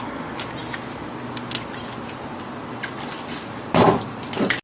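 FLYHAL FC600 RC truck chassis set down on a table with one sharp thump about four seconds in, after a few light clicks as it is handled. A steady high insect chirr runs behind.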